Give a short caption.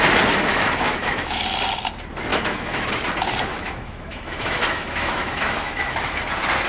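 Hand-worked chain hoist lifting a ride section.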